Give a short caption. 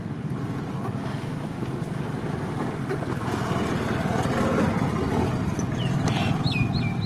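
Uneven low rumble of wind buffeting the microphone, with a steady hiss.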